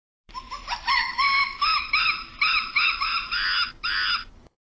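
Primate call: a rising note, then a string of about eight short arched calls, roughly three a second, that starts and cuts off abruptly.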